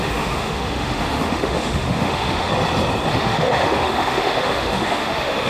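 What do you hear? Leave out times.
Long container freight train running past close by: a loud, steady rumble of wagons on the rails.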